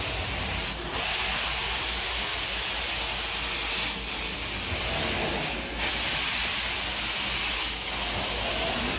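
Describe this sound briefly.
Carpet-extraction wand on an Everest 650 extractor, spraying and vacuuming across carpet tiles.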